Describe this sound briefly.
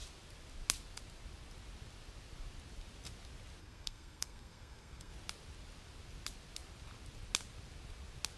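Wood fire crackling, with scattered sharp pops at uneven intervals.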